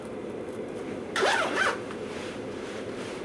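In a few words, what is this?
zipper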